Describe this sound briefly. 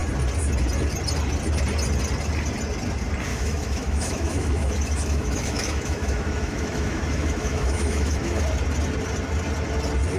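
A bus engine drones steadily while the bus is under way, heard from inside the driver's cabin along with road noise.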